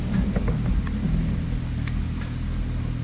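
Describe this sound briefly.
Motorcycle engine running at a steady pace while riding, heard as a low, even rumble mixed with wind noise on a bike-mounted camera's microphone.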